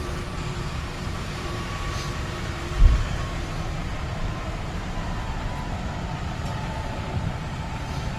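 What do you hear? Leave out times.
Guzzler Classic vacuum truck running steadily as its body is hydraulically raised for a high dump, with faint tones that drift slowly lower in pitch.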